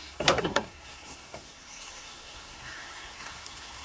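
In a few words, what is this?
wooden door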